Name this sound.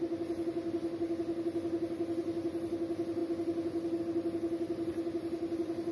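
air compressor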